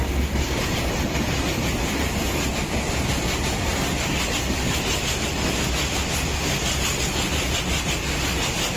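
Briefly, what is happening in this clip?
Train horn sounds in two long, multi-note blasts.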